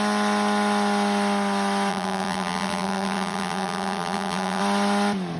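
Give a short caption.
Mazda Miata four-cylinder engine revving hard in a stationary burnout, its rear tyres spinning and squealing with a loud hiss.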